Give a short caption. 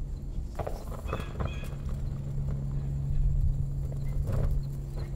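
Molten aluminium poured from a crucible held in steel tongs into a lost-foam mold in sand, with the foam pattern burning off in flames.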